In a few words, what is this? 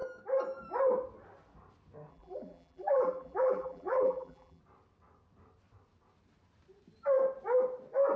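dog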